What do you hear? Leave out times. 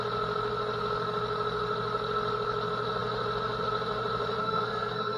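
Metal lathe running under power while a TNMG carbide turning insert cuts along a spinning metal bar: a steady drone with several held whining tones over cutting noise.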